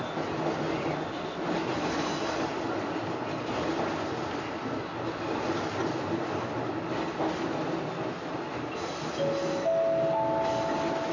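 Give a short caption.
Running noise of a Fukui Railway Type 200 railcar heard from inside the car: the steady rumble of wheels on the rails with occasional rail-joint clicks.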